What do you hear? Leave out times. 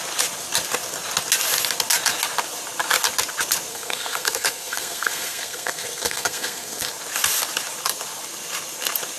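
Plastic pry tool working along the seam of an HP Pavilion laptop's plastic case: faint, irregular clicks and ticks, in quick clusters at times.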